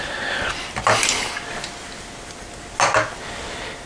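Two short, sharp clicks about two seconds apart over quiet room tone, the first followed by a brief hiss.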